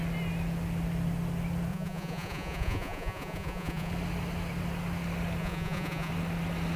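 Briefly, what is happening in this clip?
Motorboat engine out on a lake, droning steadily at one low pitch.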